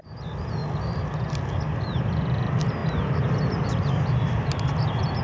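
Small birds chirping, many short rising and falling chirps over a steady low rumble, with a few sharp ticks. About a third of half a second in, the louder sound before it cuts out abruptly.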